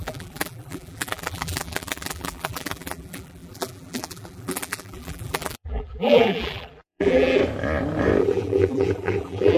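Dense crackling and clicking for about six seconds. Then a loud animal roar, followed by a continuing run of calls, which play over a grazing hippopotamus.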